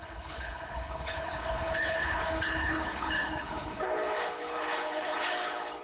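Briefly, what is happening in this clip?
Diesel freight train approaching, its lead locomotive sounding the horn.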